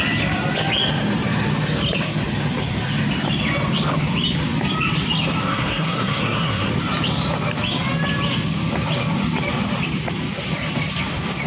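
Steady high-pitched drone of insects in the trees, with short bird chirps scattered through.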